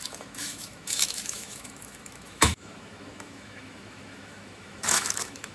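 Garlic cloves being crushed on a thick wooden chopping block: small crunches, then one loud sharp knock on the block about halfway through. Near the end comes a short crackling rustle as a bunch of long green beans is handled.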